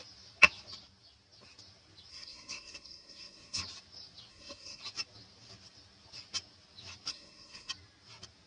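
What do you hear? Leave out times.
Knife cutting raw beef on a thick wooden chopping block: irregular taps of the blade meeting the wood.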